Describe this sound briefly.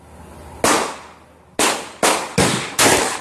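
Saiga-12 semi-automatic shotgun firing slugs: a long string of about thirty sharp shots at an uneven pace, some in quick pairs, each trailing off in a short echo.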